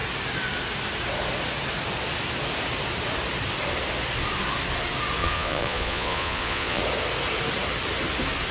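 Steady rushing hiss of running water from an indoor rock pond water feature, with faint voices in the background.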